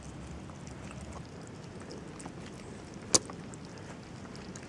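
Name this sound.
ambient noise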